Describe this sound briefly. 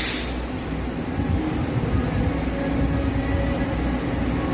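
Train at the railway station.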